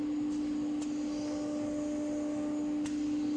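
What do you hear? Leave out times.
ATC CNC router running: a steady whine from the spindle and dust extraction while it machines a board.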